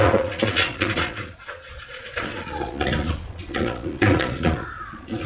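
Metal charger cabinet being handled while a plastic fitting is pressed into a hole in its panel: irregular clattering and scraping, with knocks at the start, about four seconds in and just before the end.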